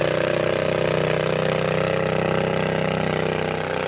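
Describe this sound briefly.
Garden tractor with a 25 hp twin-cylinder engine running at full throttle while pulling a weight-transfer sled. The engine note holds loud and steady, wavering in pitch as the engine works against the load.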